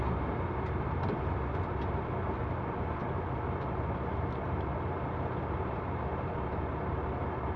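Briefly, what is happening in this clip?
Semi-truck diesel engine running as the truck rolls slowly.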